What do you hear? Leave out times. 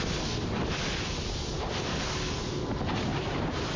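Heavy wind buffeting the microphone on an aluminium boat running at speed through rough, choppy water.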